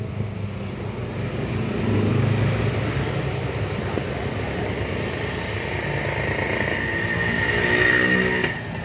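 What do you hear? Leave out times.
Motor vehicle engines running.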